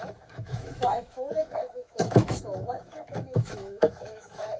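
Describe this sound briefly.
Sheets of scored cardstock being folded and their creases pressed flat with a bone folder on a desk: a run of rubbing strokes, paper rustles and light knocks.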